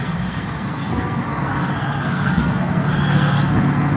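A horse whinnies over a low engine rumble that grows steadily louder, with voices in the background.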